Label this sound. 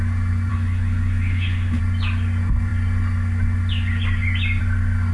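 bird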